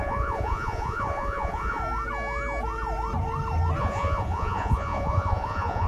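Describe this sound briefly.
Ambulance siren sounding on a fast wail that rises and falls rapidly and keeps going, heard from inside the cab over the vehicle's engine hum.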